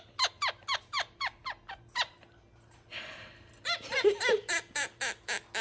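Monk parakeet giving its mimicked laugh: two quick runs of high, squeaky notes, each sliding down in pitch, about five a second, broken about halfway by a short breathy hiss.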